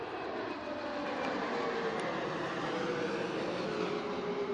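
Boeing 787 Dreamliner's twin turbofan jet engines passing overhead in a low flyby: a loud rushing jet noise that swells to its peak mid-way and begins to ease, with a faint whine sliding down in pitch as the airliner moves away.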